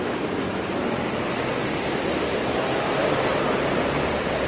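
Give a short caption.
Steady hiss of rain falling, mixed with tyres on a wet street.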